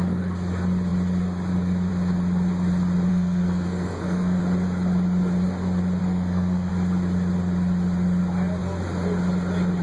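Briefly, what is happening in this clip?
A boat's engine running at a steady low drone as it moves through the water, with a constant hum and a rushing wash of water and air noise over it.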